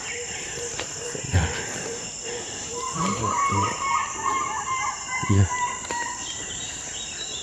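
Tropical rainforest ambience: a steady high insect drone, with a bird giving a fast chattering call for about two seconds near the middle and fainter high bird notes near the end.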